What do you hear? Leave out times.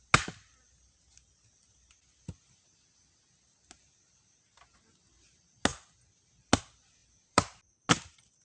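Hatchet chopping into a log to split it into firewood.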